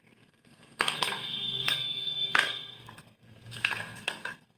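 Broken terracotta pottery shards clinking and scraping together as a hand rummages through a pile of them: a dense clatter with a ringing note about a second in, lasting about two seconds, then a few separate clinks near the end.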